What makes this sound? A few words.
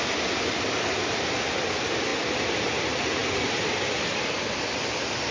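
rushing water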